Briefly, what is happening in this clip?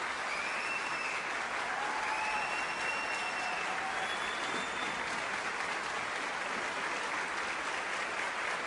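Concert-hall audience applauding steadily.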